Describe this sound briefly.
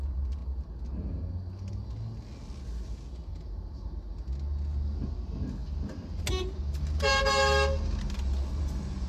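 Steady low rumble of a car's engine and road noise heard from inside the cabin in slow traffic.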